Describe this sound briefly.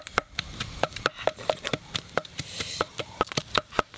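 Wooden pestle pounding chilies and spices in a wooden mortar.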